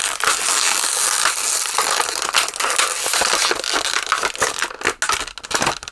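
Clear plastic action-figure packaging crinkling and crackling as it is handled, with many sharp snaps.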